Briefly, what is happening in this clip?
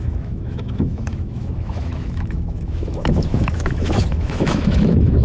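Steady wind and water noise.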